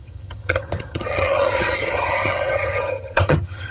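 Scoring tool drawn along the groove of a paper scoring board through a sheet of designer paper: a faint steady scrape lasting about two seconds, then a couple of sharp clicks near the end as the tool knocks against the board.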